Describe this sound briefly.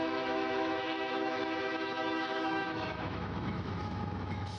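Canadian Pacific diesel freight locomotives sounding their air horns.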